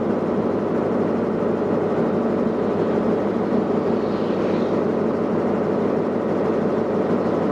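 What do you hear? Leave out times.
Diesel train engine idling steadily: a constant even hum with no rhythm.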